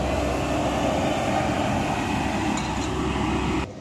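Compact street sweeper running, a steady mix of engine and rotating brush noise, which cuts off abruptly near the end.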